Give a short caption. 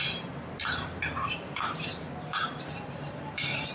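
A metal spoon scraping and clinking against metal cookware in quick, irregular strokes as masala is scooped out and spread over the chickens.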